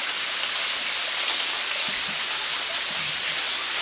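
Steady hiss of falling and splashing water.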